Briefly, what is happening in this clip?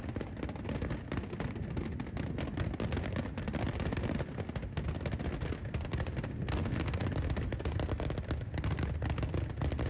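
Fireworks: a continuous barrage of aerial shell bursts, bang after bang with no gaps.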